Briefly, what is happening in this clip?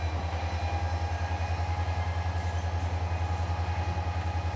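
Norfolk Southern freight train rolling past: a loud, steady low rumble of locomotive and hopper cars on the rails.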